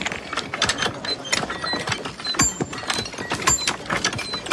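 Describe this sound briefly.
Many irregular, overlapping knocks and clicks mixed with short metallic pings, dense throughout.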